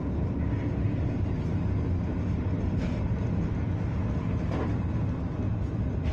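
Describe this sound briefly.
Blackpool tram no. 715 running along its track, heard from inside the passenger saloon as a loud, steady rumble.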